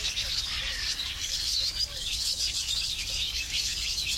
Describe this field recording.
Kienitz, river Oder, Oderbruch, early morning, swallows gathering in a tree, they're about to leave, summer's over. Heard on the balcony of a guesthouse. (Sony PCM D50, DPA4060)